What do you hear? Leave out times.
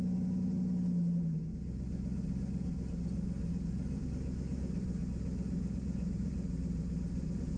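Chevrolet S10 drag truck's engine idling steadily, heard from inside the cab.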